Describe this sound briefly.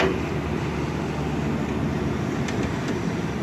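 Wind blowing in a steady low rumble.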